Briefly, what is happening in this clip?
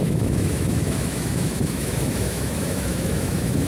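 Floodwater surging and splashing along the side of a vehicle as it drives through a flooded street: a continuous churning rush of water with a low rumble, rising and falling with the bow wave.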